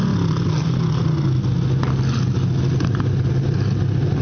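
Demolition derby car engines running loud and steady, with a few brief knocks about two to three seconds in.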